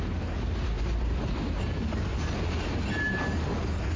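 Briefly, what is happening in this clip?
Freight train of covered hopper cars rolling past close by: a steady heavy rumble of steel wheels on rail.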